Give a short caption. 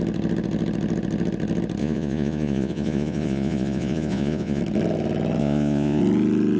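2017 Aprilia RSV4 RR's V4 engine, breathing through an SC Project slip-on exhaust, idling just after start-up.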